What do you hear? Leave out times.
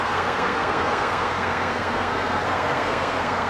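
Steady city traffic and rail-yard noise with a low hum throughout. Over it come bursts of crinkling and clicking, typical of an anti-static plastic bag being cut with wire cutters and pulled open.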